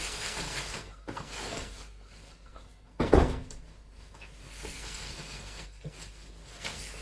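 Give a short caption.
Plastic wrapping film being torn and crumpled off cardboard boxes, with cardboard scraping and rustling and a few sharp knocks as the boxes are handled.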